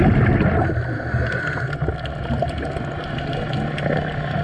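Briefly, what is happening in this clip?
Scuba diver breathing through a regulator underwater.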